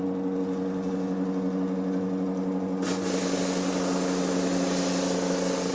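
Essex Silverline drum sander's electric motor starting up in the rocked-back idle position and running with a steady hum. About two and a half seconds in, a loud hiss joins as the spinning drum is lowered onto plywood and sands it, and it stops shortly before the end while the motor runs on.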